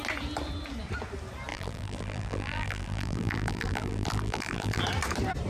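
Open-air background between plays: faint voices, a low steady rumble, and many scattered short clicks and taps, with a brief voice about two and a half seconds in.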